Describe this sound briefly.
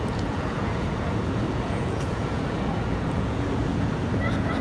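Steady city street ambience: a low, even rumble of traffic with the faint murmur of passers-by.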